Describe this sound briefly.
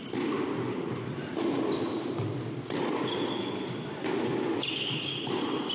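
Tennis rally on an indoor hard court.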